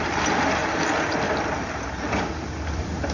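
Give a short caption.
Hyundai 210 crawler excavator's diesel engine running steadily under load as its bucket pushes through a pile of broken rock, with a few sharp knocks of stone.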